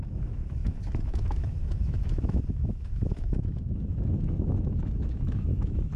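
Bicycle rolling fast over a rough dirt trail: a steady rumble of tyres on loose earth and stones, broken by frequent irregular knocks and rattles as the bike hits bumps, with wind buffeting the microphone.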